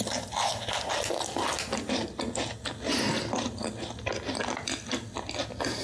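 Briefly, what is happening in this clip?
Close-miked eating: biting into and chewing a macaron, the crisp shell crunching in many small crackles between quieter pauses.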